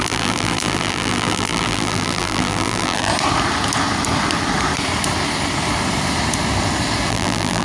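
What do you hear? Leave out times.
Wood fire burning.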